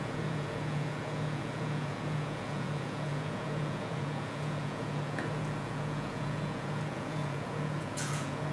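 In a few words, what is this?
ice cream machine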